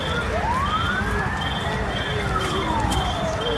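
Emergency vehicle siren wailing, one slow rise and fall in pitch over about three seconds, over steady low street rumble. A shorter high tone pulses about twice a second throughout.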